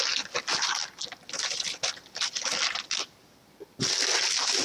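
Clear plastic packets crinkling and rustling in irregular bursts as they are handled and moved. There is a short pause a little over three seconds in, then a denser run of crinkling from about four seconds.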